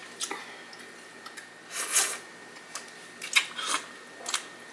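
Close-up wet biting and sucking on juicy grapefruit flesh pulled off the rind: several short smacking slurps, the loudest about two seconds in.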